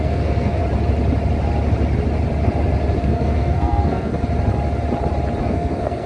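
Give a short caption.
Inboard engine of a wooden abra water taxi running steadily while the boat is underway, a low drone with a constant high whine over it.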